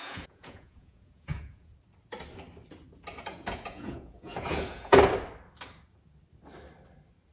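Knocks, scrapes and thuds of a Samsung Frame TV being lifted and hooked onto its wall-mount brackets. The loudest thump comes about five seconds in.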